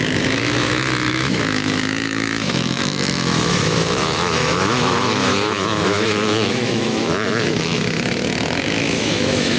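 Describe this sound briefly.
Classic motocross bikes racing past one after another, their engines revving up and down as they accelerate and ease off through the turns, so the pitch keeps rising and falling.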